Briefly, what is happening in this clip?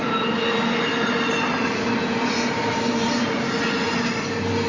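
Intermodal freight cars carrying containers and trailers rolling steadily past, their steel wheels squealing in several held tones.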